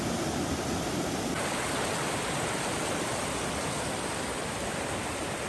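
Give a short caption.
A small rocky creek rushing over stones and riffles.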